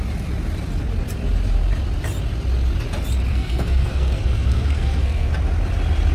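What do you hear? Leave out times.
Steady low rumble of workshop machinery running.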